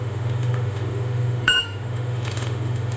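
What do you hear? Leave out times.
Cooking oil heating in a clay pot on the stove.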